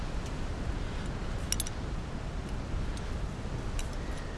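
Steady low rumble of wind on the microphone mixed with the wash of ocean surf, with a few sharp clicks, the clearest about two seconds in and about four seconds in.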